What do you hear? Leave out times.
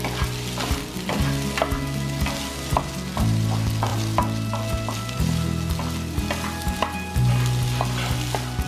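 Wooden spatula stirring and scraping fried rice with shrimp and sausage in a nonstick frying pan, with many quick taps of the spatula on the pan over the sizzle of frying.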